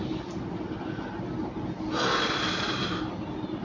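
A man's audible breath, about a second long, picked up close by a lapel microphone, about two seconds in, over a faint steady room hum.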